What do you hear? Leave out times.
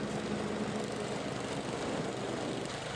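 An engine running steadily.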